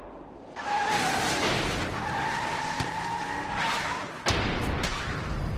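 Car tyres squealing in two long skids, each a steady high squeal over rushing noise. About four and a half seconds in, a sudden hit gives way to a loud, low rushing noise.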